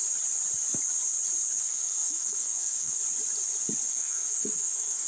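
Steady high-pitched insect chorus drone, with a few soft low knocks about a second apart from around half a second in.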